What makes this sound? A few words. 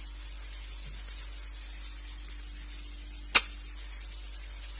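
click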